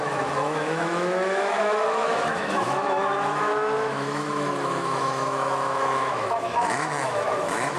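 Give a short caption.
A Simca 1000 Rallye's rear-mounted four-cylinder engine is revved hard and let off again and again as the car accelerates and brakes between slalom gates.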